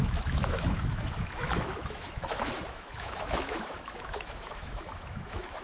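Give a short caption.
Rustling and light knocks of gear being handled and loaded into a canoe.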